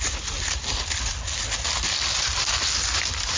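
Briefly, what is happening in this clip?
Dry leaf litter rustling and crunching under footsteps.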